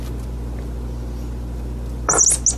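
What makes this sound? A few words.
bird chirp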